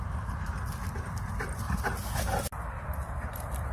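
A mastiff galloping through grass toward the microphone, its paws thudding in quick strokes, over a steady low rumble of wind on the microphone. The sound drops out for an instant about two-thirds of the way through.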